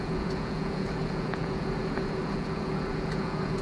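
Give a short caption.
Steady cabin hum of an airliner taxiing, its jet engines at low idle, heard from inside the cabin with a few constant tones over a steady rush.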